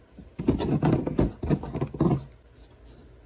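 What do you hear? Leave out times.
Small clicks and taps of an iPhone 13 being handled and opened with hand tools, a suction cup on its screen and a plastic opening pick.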